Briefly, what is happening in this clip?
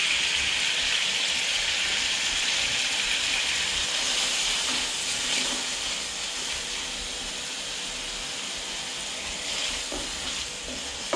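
Food sizzling in a hot wok as it is stir-fried, with a few knocks of the stirring utensil against the pan.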